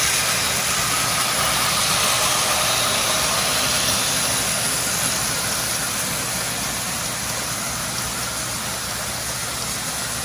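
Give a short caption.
Several vintage electric tinplate toy trains running on three-rail tinplate track: a steady rumble of metal wheels and motors on the rails.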